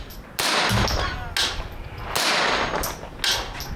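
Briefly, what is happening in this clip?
Semi-automatic .22 LR AR-15 rifle firing.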